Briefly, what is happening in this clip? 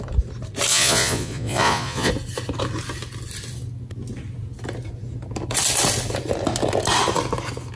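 Sequins and confetti rattling in a plastic container as it is shaken and tipped out onto slime.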